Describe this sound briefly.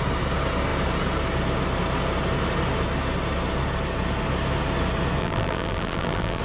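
Helicopter in flight, heard from inside the cabin: a steady drone of rotor and engine noise with a thin steady whine above it.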